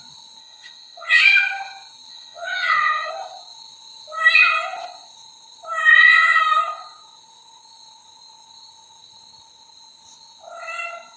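Young kitten meowing repeatedly to be let out: four meows in quick succession, the fourth the longest and loudest, then a pause and a shorter fifth meow near the end.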